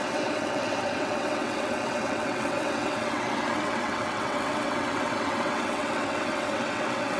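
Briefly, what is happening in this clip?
Handheld blow torch burning steadily, its flame held on a 3D printer hot end to melt off hardened PLA.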